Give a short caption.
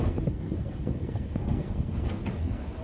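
EMU local train running on the track: a steady low rumble with irregular clicks and knocks from the wheels passing over rail joints and crossings.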